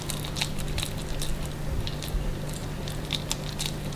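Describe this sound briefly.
A hand scooping and squeezing coarsely ground soaked dal dough in a bowl: soft crumbly squishing with many small clicks and crackles as a portion is pressed into a ball.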